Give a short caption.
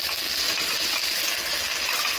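Browned onions and a freshly added paste sizzling in hot oil in a steel kadai, with a metal spatula scraping and clicking against the pan as they are stirred.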